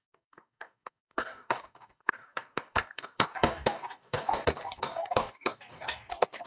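Hands clapping: a few faint claps, then brisk applause from about a second in that stops just before the end.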